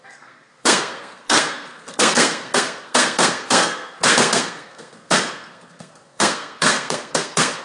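Balloons being popped one after another, about twenty loud, sharp bangs at an uneven pace, some in quick bursts, each dying off quickly in a small room.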